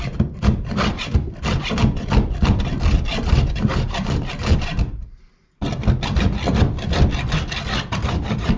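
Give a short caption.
Hand-held pocket plane rasp scraping back and forth over a raised plastic-welded patch on a kayak hull, shaving the bumped-out plastic down.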